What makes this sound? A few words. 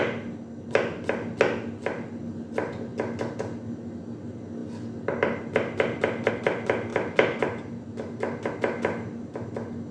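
knife chopping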